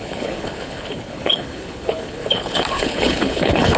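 A quiet pause in mountain biking on a rocky dirt trail, with only a few faint clicks and short high chirps. Near the end the bike starts to rattle and crunch over the rocky trail again.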